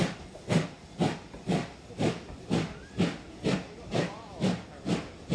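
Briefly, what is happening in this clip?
GWR Grange-class 4-6-0 steam locomotive 6880 Betton Grange starting a train away.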